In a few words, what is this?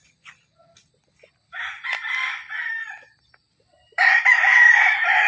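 rooster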